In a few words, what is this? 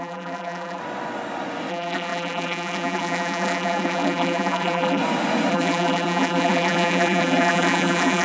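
truck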